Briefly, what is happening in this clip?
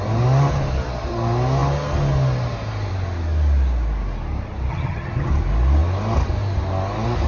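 2017 Alfa Romeo Giulia's exhaust, revved several times on the stock muffler and resonator.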